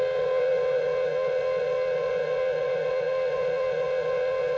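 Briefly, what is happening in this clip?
Elektror L138 motor siren with its high-tone and low-tone vertical units sounding together, giving one blast of the fire-alarm signal.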